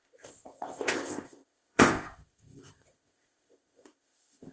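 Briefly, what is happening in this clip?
Hands handling and opening trading card boxes.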